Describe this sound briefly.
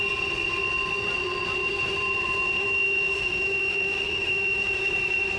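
Coal hopper cars rolling past on a tight curve, their wheels squealing in a steady high-pitched tone with a lower steady tone beneath it, over a continuous rumble of wheels on the rails. The squeal is flange squeal from the wheels grinding against the rail through the curve.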